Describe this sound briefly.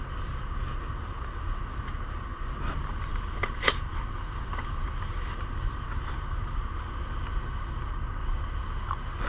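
Steady low hum of a truck's engine heard from inside the cab, with scattered small clicks and rustles as a headset box is opened and handled.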